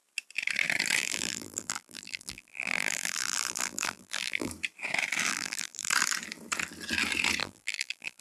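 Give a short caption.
A utility knife blade cuts and scrapes bars of dry soap, breaking off small pre-scored soap cubes and shavings. The crisp crunching and scraping comes in repeated bouts with short pauses between them.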